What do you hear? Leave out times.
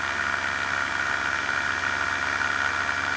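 Challenger II ultralight's pusher two-stroke engine running steadily in flight, with rushing air over the airframe.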